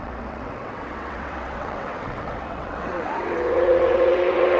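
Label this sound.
steam whistle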